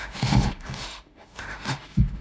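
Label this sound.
knife cutting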